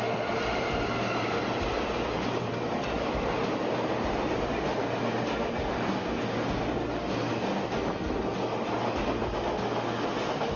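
Taiwan Railways Chu-kuang express train, double-headed by electric locomotives E222 and E418, running through the station at speed without stopping: a loud, steady rush of wheels and coaches on the rails.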